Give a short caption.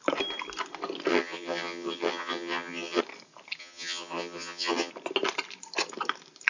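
Close-miked wet chewing and slurping of raw sea cucumber intestines and raw fish, a dense run of quick mouth smacks and clicks.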